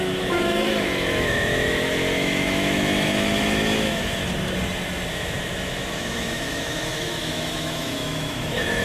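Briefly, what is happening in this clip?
Motorcycle engine under way.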